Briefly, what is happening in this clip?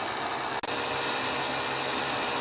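A c.1957 Bridges-Tool Power electric drill, wired straight to the mains, running with a wire cup brush in its chuck: a steady whine at full speed.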